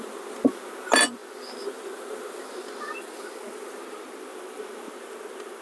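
Honeybees buzzing steadily from an open hive, with two sharp knocks just over half a second in, the second louder, as a metal hive tool pries a wooden frame loose.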